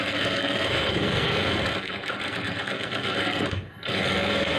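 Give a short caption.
Industrial sewing machine stitching a seam through cotton dress fabric.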